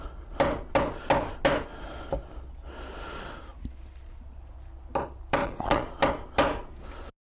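Hammer driving a metal hole punch through a thick drum skin into a wooden block: a quick run of four sharp strikes, then a run of five a few seconds later, with some scuffing between the runs. The sound cuts off suddenly near the end.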